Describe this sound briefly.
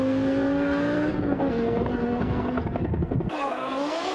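Audi quattro rally car's turbocharged five-cylinder engine revving hard on a rally stage, the pitch climbing and dropping again and again through the gears.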